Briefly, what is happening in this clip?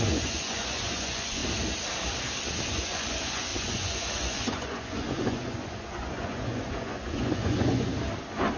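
Carpet extraction wand working a carpet.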